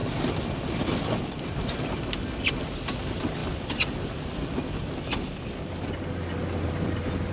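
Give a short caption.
A four-wheel drive's engine driving up a dirt forest track past the camera.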